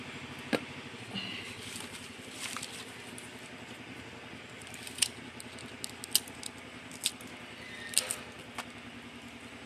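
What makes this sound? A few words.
plant stems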